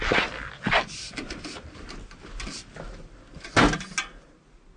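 Handling noise: a few rustles and light knocks, then one sharp, loud knock a little under four seconds in and a faint click near the end.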